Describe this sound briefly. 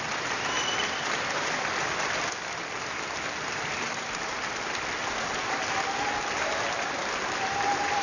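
Audience applauding, steady clapping with scattered high whoops over it.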